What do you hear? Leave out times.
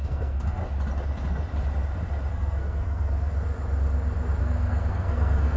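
A Metra commuter train passing close.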